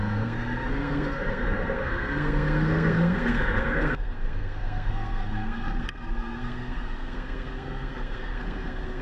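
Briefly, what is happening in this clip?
Yamaha YXZ1000R side-by-side's three-cylinder engine heard from the cab while driving a dirt trail, revving up and dropping back again and again through the gears.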